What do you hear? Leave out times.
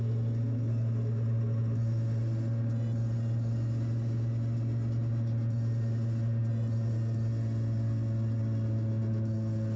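Piaggio Ape 50's small two-stroke single-cylinder engine running at a steady cruising speed on the move, a constant drone that holds one pitch throughout.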